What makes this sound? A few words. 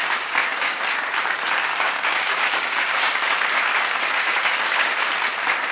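applause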